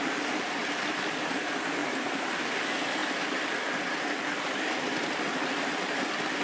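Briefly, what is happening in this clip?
Marx 1666 toy train locomotive running on tinplate track, heard close up from a car coupled right behind its tender: a steady electric motor whir mixed with the rattle of wheels over the track.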